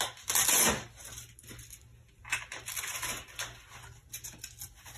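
A hinged knee brace's top hook-and-loop strap being pulled through its plastic D-ring and pressed down snug. A loud crackly rasp comes about half a second in, then softer crackling and rustling around three seconds in.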